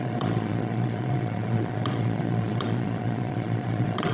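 A steady low hum with about four light, sharp clicks and taps spread through it, as hands pinch and handle stiff clay coils on a work table.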